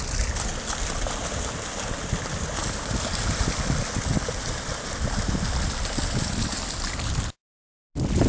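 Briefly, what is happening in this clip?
A pack of dogs splashing and running through shallow sea water, with wind buffeting the phone's microphone.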